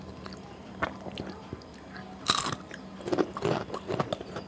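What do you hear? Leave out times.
A person eating by hand: chewing and biting with many short crunchy crackles.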